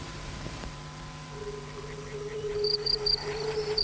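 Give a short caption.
Crickets chirping.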